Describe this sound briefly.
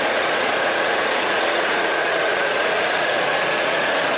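An engine running steadily, with a steady high whine over it.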